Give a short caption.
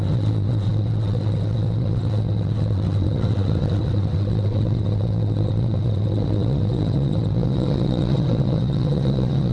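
Race car engine heard from inside the cockpit, running steadily at a low pace speed.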